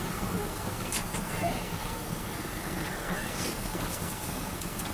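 Water heating toward the boil: a steady low hiss with a few light ticks.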